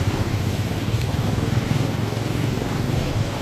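Floodwater rushing and splashing along a street, with a motorcycle engine running as the bike rides through the water.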